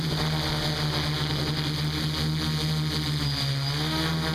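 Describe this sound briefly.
DJI F450 quadcopter's four electric motors and propellers running, heard from the camera on board: a loud, steady buzzing hum whose pitch slides up and down a few times as the motors change speed.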